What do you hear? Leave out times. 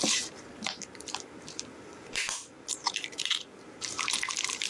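Close-up kitchen prep sounds: a silicone spatula mixing cream cheese and scraping around a glass bowl, with scattered clinks and taps of utensils.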